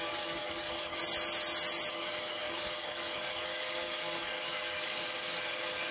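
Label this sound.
angle grinder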